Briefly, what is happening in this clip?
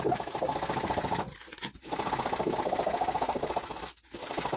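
Bombril steel wool scrubbing the copper face of a freshly etched phenolic circuit board, taking off the leftover toner to bare the copper traces.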